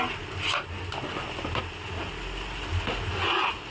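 Metal ladle stirring chilli-coated raw mango pieces in a large aluminium bowl as oil is mixed in for mango pickle: a few separate scrapes and clinks against the bowl, with a longer scrape about three and a half seconds in.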